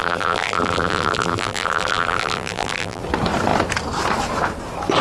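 Rustling and crinkling of clothing and a bag being handled close to the microphone, with scattered small clicks.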